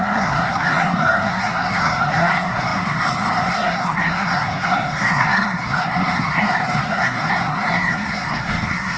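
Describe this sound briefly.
A huge flock of snow geese calling all at once.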